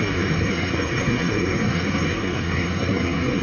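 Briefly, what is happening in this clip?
Jet Provost Mk5's Viper turbojet running steadily with rushing airflow, heard from inside the cockpit canopy in flight, with a thin steady high whine on top.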